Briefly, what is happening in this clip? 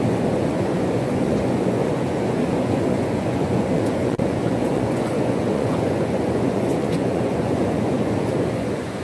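Whitewater river rapids rushing steadily over rocks.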